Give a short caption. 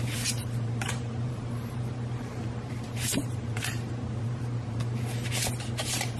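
Pokémon trading cards being handled and slid against one another: a scatter of short papery flicks and clicks over a steady low hum.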